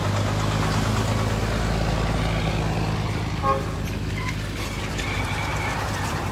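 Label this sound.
engine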